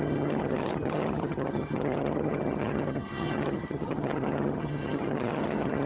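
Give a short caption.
A marching band and its front-ensemble percussion playing on the field, largely covered by wind buffeting the microphone.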